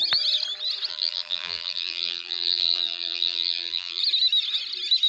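A dense, continuous chorus of high, wavering chirping calls, with a faint lower wavering tone in the middle.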